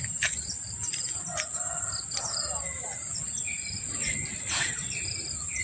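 Small birds chirping at random over a steady, high-pitched insect trill, with a few sharp clicks and a low rumble underneath.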